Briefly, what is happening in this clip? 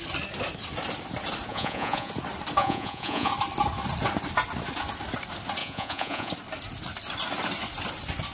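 A team of six draft horses walking past with a steel-wheeled disc harrow in tow: hooves clopping on a dirt track, harness chains jingling and the implement clattering.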